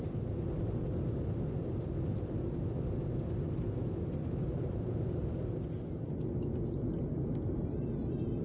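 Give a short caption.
Steady low rumble of a jet airliner's cabin in cruise, engine and airflow noise heard inside the cabin.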